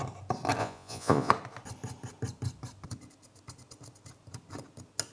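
Small hard plastic parts handled on a desk: scattered light clicks, taps and rubbing as 3D-printed pieces are glued and pressed together.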